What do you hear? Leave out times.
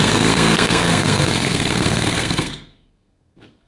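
CISON FG-VT9 9cc V-twin four-stroke model engine running fast.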